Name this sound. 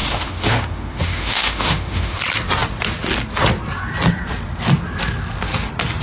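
slime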